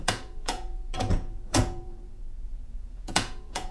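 Remington desktop manual typewriter clacking: about six sharp mechanical strikes, four spread over the first two seconds and two close together near the end, some followed by a brief metallic ring.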